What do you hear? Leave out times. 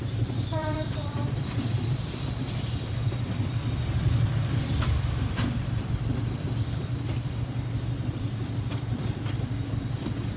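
Class 73 electro-diesel locomotive working hard uphill on its diesel engine: a steady low throb under the rumble of the wheels on the rails.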